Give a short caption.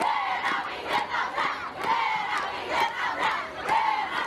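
A group of women shouting a rhythmic yel-yel cheer chant into microphones, with sharp percussive hits in time with it and a crowd behind.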